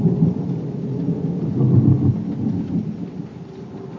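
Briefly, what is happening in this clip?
Thunder rolling in long low rumbles over steady heavy rain.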